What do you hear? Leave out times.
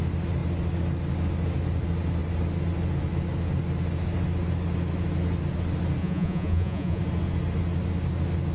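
Cabin drone of a Cessna 400 Corvallis in flight: its turbocharged Continental TSIO-550 six-cylinder engine and propeller running at a steady cruise power, heard from inside the cockpit with airflow noise.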